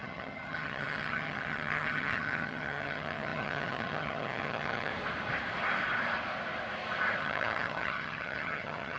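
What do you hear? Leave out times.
Airbus A320neo jet engines running at taxi power as the airliner rolls past: a steady hum with a held whine and a higher tone above it.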